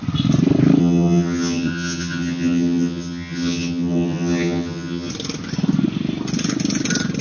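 Small motorcycle engines running at low revs as motorcycle-powered three-wheeled parade carts pass close by, swelling about half a second in, with short clattering noises over them.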